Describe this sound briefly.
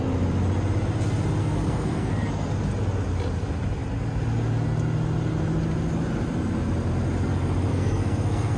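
Semi truck's diesel engine heard from inside the cab, its pitch climbing and dropping again and again as the driver shifts through the gears, over steady road noise.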